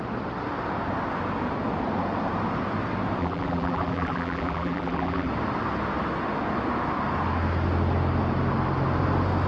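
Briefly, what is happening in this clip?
Steady outdoor road-traffic noise.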